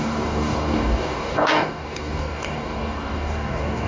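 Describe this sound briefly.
Whiteboard work.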